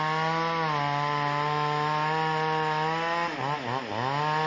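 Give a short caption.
Two-stroke chainsaw with a long bar running at high revs as it cuts through a large log, its engine note wavering slightly under the load.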